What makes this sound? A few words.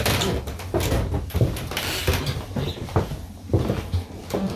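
footsteps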